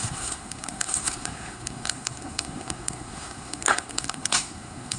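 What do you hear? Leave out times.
Small wood campfire crackling, with sharp irregular pops.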